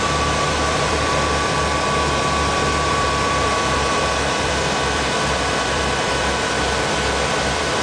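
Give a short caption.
Cabin noise of a Piper PA-30 Twin Comanche on approach to land: its two four-cylinder Lycoming engines and propellers droning steadily.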